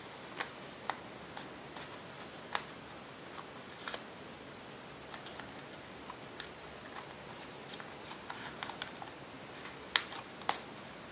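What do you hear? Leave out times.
Tissue-foil origami paper crinkling and crackling in the hands as it is folded and creased: irregular sharp little clicks over a faint hiss.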